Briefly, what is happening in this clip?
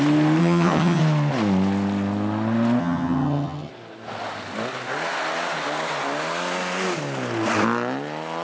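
Rally cars on a loose dirt stage, their engines revving hard and lifting off through the corners as several cars pass one after another. The revs climb and fall again and again, with bursts of noisy hiss as cars pass close.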